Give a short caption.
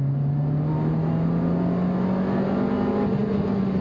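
Car engine heard from inside the cabin while lapping a race track, its revs rising and falling slowly through the corners.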